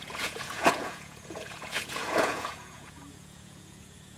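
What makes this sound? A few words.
water splashing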